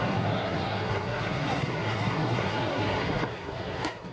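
Loud steady mechanical rumble with a low hum, like a motor running, that drops away near the end, followed by two sharp knocks.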